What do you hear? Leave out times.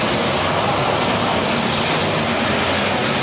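Demolition derby cars' engines running and revving unevenly as the cars drive and push in the mud arena, over a steady din of crowd voices.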